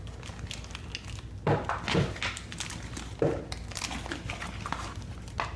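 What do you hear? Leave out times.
Thin plastic toy packaging being torn open and handled.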